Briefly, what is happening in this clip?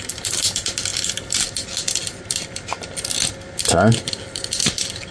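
Small plastic clicks and clacks of an MFT F-03 42-SolarHalo transformable robot figure's joints and parts as it is handled and its arm is repositioned, coming irregularly, many in quick succession.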